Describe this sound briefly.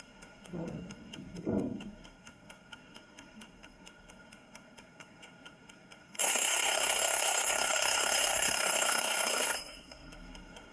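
Egg-shaped mechanical kitchen timer ticking rapidly and evenly as it runs down.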